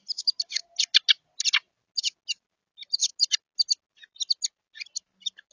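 A juvenile wren calling in rapid, short, high chirps, several a second, bunched in quick clusters.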